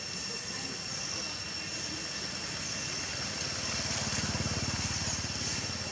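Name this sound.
vehicle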